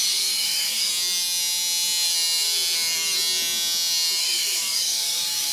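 Corded electric hair clipper buzzing steadily as it is run over a head, cutting short hair close to the scalp.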